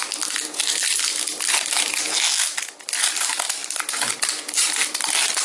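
Foil wrapper of a Pokémon trading-card booster pack crinkling as it is torn open and pulled apart by hand: a dense, rapid crackle with a brief lull about two and a half seconds in.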